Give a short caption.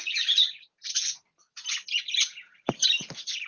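Pet budgerigars chattering and warbling in quick bursts with short pauses, joined by three dull knocks.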